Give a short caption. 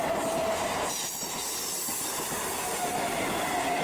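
Indian Railways EMU electric local trains: a passing train's steady running noise of wheels on rail, with brief wheel squeals on the curve.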